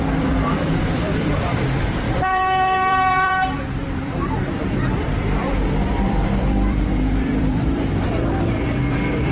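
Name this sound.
siren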